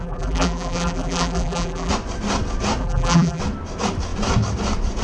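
Peeled raw Rajapuri mango being scraped up and down the large holes of a stainless-steel box grater, an even rhythm of strokes about four a second.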